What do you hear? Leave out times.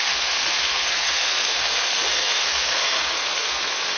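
Browned minced beef, onion and garlic sizzling in a hot frying pan as red wine is poured in.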